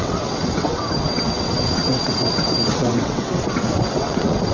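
Stanier Black Five 4-6-0 steam locomotive standing at a platform, steam hissing steadily, with a thin high-pitched whine that comes and goes.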